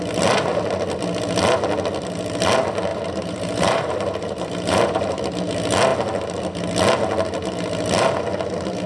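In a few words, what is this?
motorcycle engine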